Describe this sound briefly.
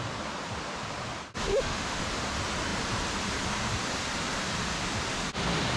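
Steady rushing of a waterfall, an even hiss of falling water.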